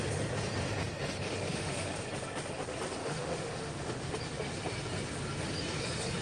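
Container well cars of a CSX freight train rolling past: a steady rumble with the clatter of steel wheels on the rails.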